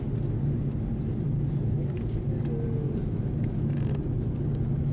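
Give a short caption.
Airliner cabin noise while taxiing: the jet engines and airframe give a steady low rumble with a constant hum, and a few faint ticks and rattles come from the cabin.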